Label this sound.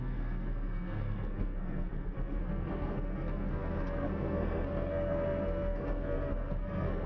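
car engine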